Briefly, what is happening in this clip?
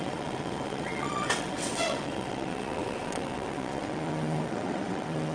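TTC CLRV streetcar in motion, heard from inside: a steady rumble of steel wheels on rail and motor hum, with a scattering of short sharp clicks and knocks.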